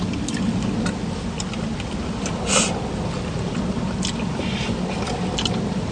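People chewing and handling burger and fries, with small wet clicks and a short paper rustle about two and a half seconds in, over a steady low hum inside the car.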